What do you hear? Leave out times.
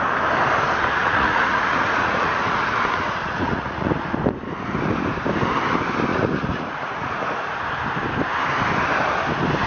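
Expressway traffic.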